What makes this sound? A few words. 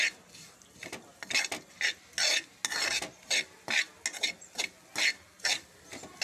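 spoon stirring pan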